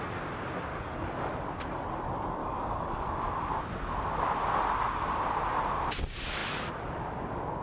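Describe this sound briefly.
Steady rush of a large waterfall crashing into its plunge pool, heard from right at its base in the spray, deep and full with a heavy low rumble.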